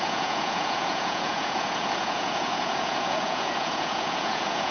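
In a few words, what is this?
fire engine siren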